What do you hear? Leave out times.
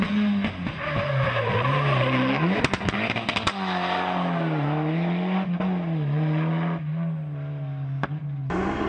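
Rally car engines revving hard and falling back through quick gear changes as the cars drive a stage, over several separate passes.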